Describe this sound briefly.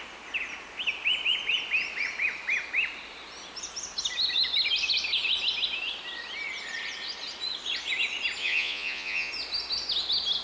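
Small songbirds singing.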